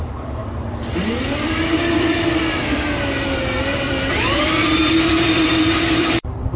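Cordless drill spinning up about a second in and drilling into the rear side splitter and bumper, its motor whine climbing in pitch again partway through, then cutting off abruptly near the end.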